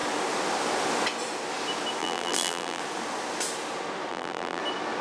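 Steady workshop noise with a knock about one and a half seconds in, then two short sharp bursts about a second apart: a robot-controlled air cylinder pressing and then releasing a CNC lathe's collet foot pedal to close the collet. A faint broken high beep sounds alongside.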